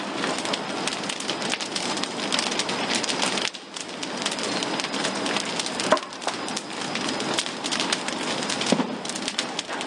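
Apartment building burning fully involved: a dense crackling hiss with many sharp pops and snaps from the burning wood structure, dipping briefly about three and a half seconds in.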